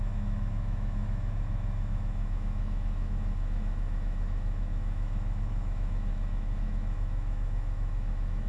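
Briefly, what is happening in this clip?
Steady drone of a SportCruiser light sport aircraft's engine and propeller running at constant power in flight, heard from inside the cockpit.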